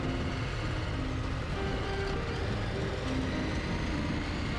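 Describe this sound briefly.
Adventure motorcycle engine running steadily while riding a gravel dirt track, with heavy wind rush over the camera microphone and tyre noise on gravel.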